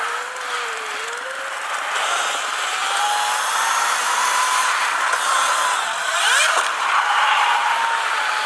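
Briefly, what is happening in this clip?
Sur-Ron Light Bee electric dirt bike's motor whining while riding, its pitch rising and falling with speed, over a steady rush of wind and tyre noise on dirt.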